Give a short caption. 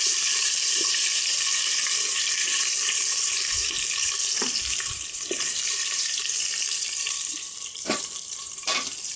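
Oil and red paste sizzling in a metal pot over a wood fire while being stirred.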